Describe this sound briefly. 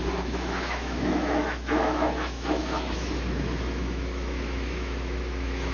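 Steady hissing water spray on a dump truck's wheels and tyres over a constant low engine hum.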